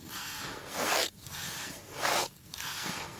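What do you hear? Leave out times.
Hands crushing and scraping dry baking soda powder.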